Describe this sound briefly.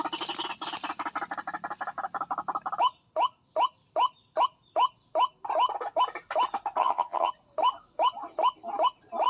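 White-breasted waterhen calls, played as a decoy lure to draw the birds to the trap.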